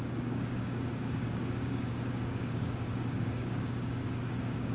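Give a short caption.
A steady low hum with no change throughout, typical of room equipment such as a fan or air conditioner; the skewer swirling the soap batter makes no sound that stands out above it.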